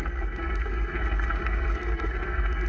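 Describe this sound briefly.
Motorcycle engine running at a steady cruising speed, with wind rumbling on the microphone of the moving bike.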